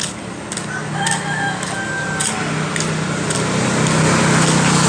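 A rooster crows about a second in, one call lasting over a second. After that a motor vehicle's engine comes in and grows steadily louder as it approaches, with regular crunching footsteps on gravel throughout.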